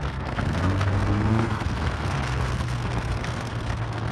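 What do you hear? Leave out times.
Yamaha TMAX maxi-scooter engine running under way, with wind rushing over the microphone.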